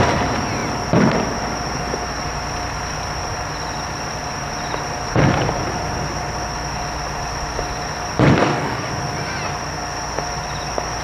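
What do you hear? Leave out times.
Aerial fireworks shells bursting.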